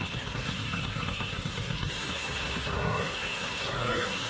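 Motoconfort 50V moped's single-cylinder two-stroke 50 cc engine running on a newly fitted expansion ('détente') exhaust, revved briefly twice about three and four seconds in.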